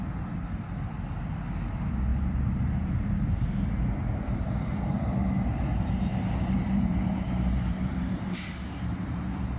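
Diesel articulated city buses running as they pull away and pass, a steady low engine drone over highway traffic that swells and then fades. A short burst of air-brake hiss comes near the end.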